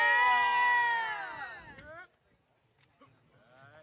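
One person's long, high-pitched yell, held for about two seconds, rising and then falling away before it cuts off; then near silence with a few faint clicks.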